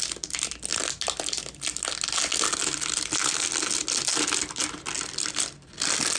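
The clear plastic wrapper of a soccer trading-card pack is torn open and crinkled by hand. It makes a dense crackling of many small snaps, with a brief pause about five and a half seconds in.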